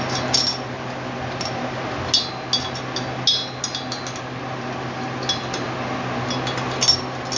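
Metal socket and extension clinking against head bolts as they are started by hand into a small engine's cylinder head. The sharp clinks come in scattered small clusters, louder near the end.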